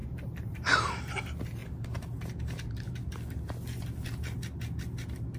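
Soft scuffling and faint clicks of a cat wrestling and biting a plush electric flopping fish toy on carpet, over a steady low hum. One short breathy rush of noise comes about half a second in.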